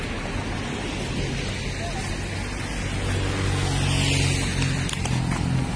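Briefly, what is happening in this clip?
Road traffic: motor vehicles passing one after another with engine and tyre noise over a steady rumble.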